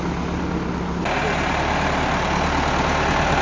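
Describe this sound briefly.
Diesel engines of an excavator and a farm tractor running steadily.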